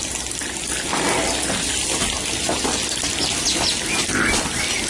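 Rain falling and pattering, with a few short bird chirps in the second half.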